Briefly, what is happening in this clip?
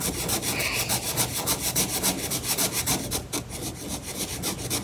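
Felt-tip marker coloring on paper: rapid back-and-forth scratchy strokes, stopping briefly a few times.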